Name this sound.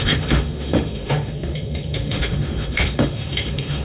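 cutlery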